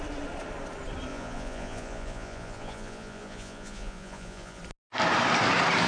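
Wind buffeting and road rumble from riding an electric motorcycle (Zero SR/F), with a faint motor whine that steps down in pitch as it slows. The sound cuts out abruptly about four and a half seconds in, and a steady low hum follows.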